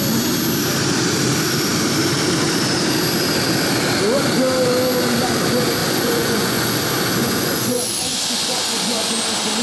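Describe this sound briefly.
Custom-built pulling tractors' supercharged multi-engine powerplants running flat out under load, loud and steady, with a high whine over them.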